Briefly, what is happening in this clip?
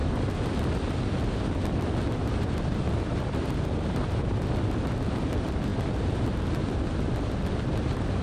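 Car driving at a steady pace: a steady low rumble of road and wind noise.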